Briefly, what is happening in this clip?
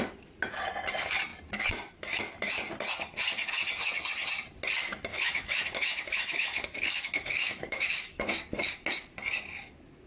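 Eating utensils clicking and scraping against a dish.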